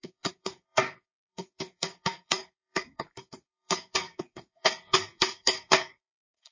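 Hammer tapping a nail into a wooden board laid over a hollow kithul palm log: about twenty sharp knocks in quick runs of three to five, roughly four a second.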